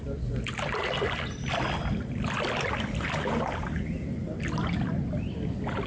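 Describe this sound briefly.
Creek water trickling and sloshing, surging in uneven bursts over a low steady background.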